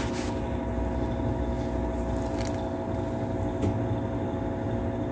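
A steady hum made of several fixed tones over a low rumble, with a short rustle near the start and a single click about three and a half seconds in.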